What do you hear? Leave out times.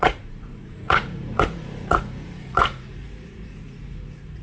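Large knife chopping into a nipa palm fruit segment on a wooden chopping block.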